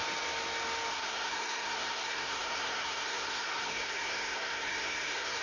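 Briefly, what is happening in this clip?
An electric power tool running loudly and steadily.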